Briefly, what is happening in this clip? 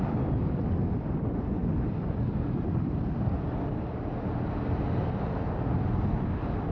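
A small river patrol boat's engine running with a steady low rumble as the boat pulls away from the quay and turns.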